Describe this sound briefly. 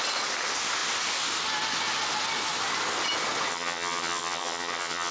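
Steady, rain-like splashing hiss of a purse seine packed with small fish thrashing at the water's surface.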